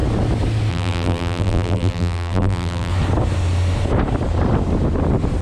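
Outboard motor of a bass boat running under way with a steady low drone that drops slightly in pitch a couple of times. Heavy wind buffets the microphone over it.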